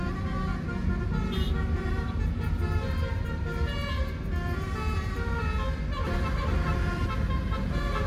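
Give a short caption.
A tour bus's multi-tone 'telolet' horn playing a tune of changing notes, over the low rumble of traffic heard from inside a following car.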